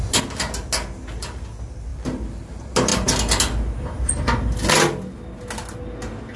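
Irregular clicks and light knocks of hard objects being handled, with a cluster of them about three seconds in and one louder clack about five seconds in.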